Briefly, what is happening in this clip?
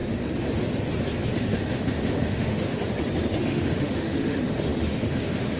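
Freight train rolling steadily past, its string of freight cars rumbling and rattling, with wheels clacking on the rails.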